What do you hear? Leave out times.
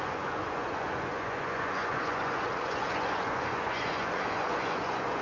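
Steady running noise of a train hauled by the preserved Class 52 'Western' diesel-hydraulic D1010, heard from an open carriage window as it comes slowly into a station.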